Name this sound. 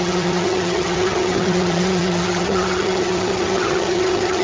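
hum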